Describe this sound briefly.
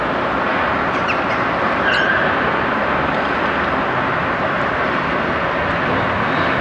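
Steady distant engine noise.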